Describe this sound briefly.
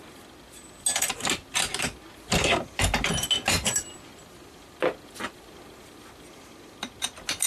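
Hand-lever metal bender being worked while forming laser-cut steel clamp bodies: bursts of metal clicks and clanks as steel pins are set in its holed die plate, the lever is swung and the steel strip is bent, with short pauses between the bursts.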